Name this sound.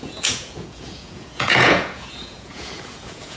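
scissors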